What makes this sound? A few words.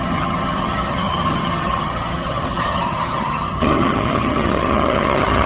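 bulldozer engine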